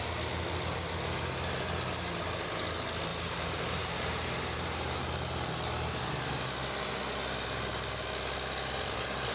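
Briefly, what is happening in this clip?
Belarus tractors' diesel engines running hard, pulling a heavily loaded sugarcane trolley and blowing black smoke, with a fast, pulsing exhaust beat.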